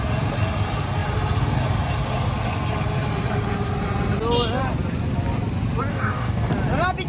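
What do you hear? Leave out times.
Busy street ambience: a steady low rumble of idling vehicle engines and traffic.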